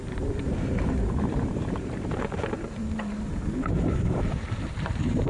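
Wind buffeting an action camera's microphone on a moving bicycle, over the low rumble of tyres on a rutted dirt track, with scattered knocks and rattles from the bumps.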